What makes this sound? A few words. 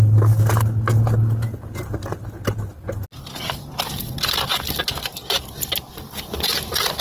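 soil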